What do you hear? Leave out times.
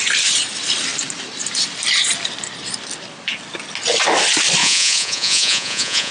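Hands working potting soil around a plant in a planter: irregular rustling and scraping.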